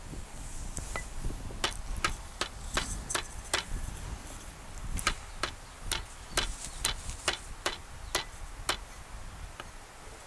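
A large kitchen knife chopping raw frog meat and bone on a wooden chopping block: a run of sharp knocks, about two or three a second, from about a second in until near the end, over a steady low rumble.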